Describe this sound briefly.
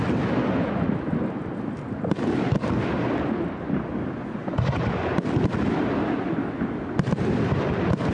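Aerial firework shells bursting in rapid, overlapping succession, bang after bang almost without pause, easing briefly a few times before picking up again.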